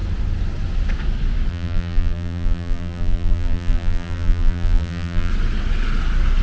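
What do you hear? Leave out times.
Wind buffeting an outdoor camera microphone: a steady low rumble.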